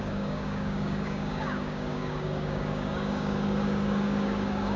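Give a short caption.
A loud, steady engine drone at a fire scene.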